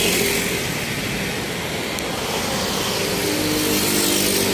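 Road traffic: motor vehicle engines running and passing, a steady rush of noise with an engine hum that grows stronger in the second half.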